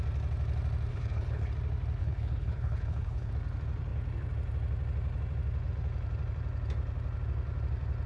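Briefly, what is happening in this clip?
Farmall 706 tractor engine running steadily at low throttle as the tractor is driven slowly across grass, a heavy, even rumble.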